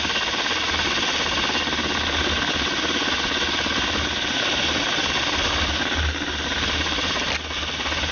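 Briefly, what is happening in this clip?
Helicopter hovering low overhead: a steady, loud engine and rotor rumble with a pulsing low beat, and rotor wash buffeting the microphone.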